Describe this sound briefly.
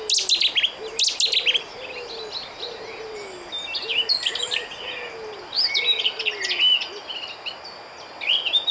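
Mixed songbirds singing.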